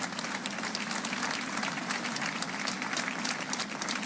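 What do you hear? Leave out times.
Audience applauding: dense, steady clapping by many people.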